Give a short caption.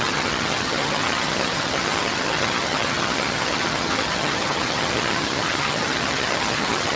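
Twin waterfalls pouring down a stepped rock face: a steady, even rush of falling water.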